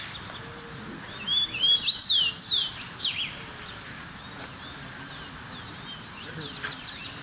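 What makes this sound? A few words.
birds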